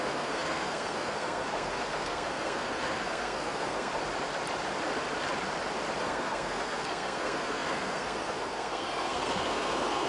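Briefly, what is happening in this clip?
Shallow river running over stones.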